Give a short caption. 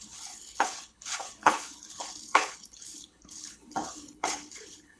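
Spoon or spatula stirring thick moong dal halwa in a pan, scraping and knocking against the pan in a dozen or so irregular strokes.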